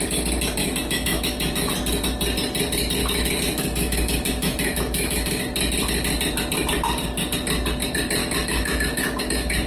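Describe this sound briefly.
Eggs being beaten in a bowl with a fork.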